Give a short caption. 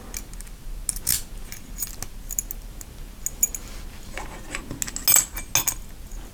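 Small metal padlock parts clicking and clinking as the lock's brass core is taken apart by hand.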